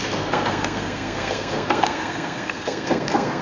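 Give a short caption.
Automatic tubing cutting and coiling machine running.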